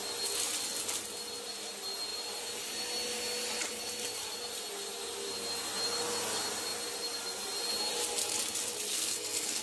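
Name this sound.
vacuum cleaner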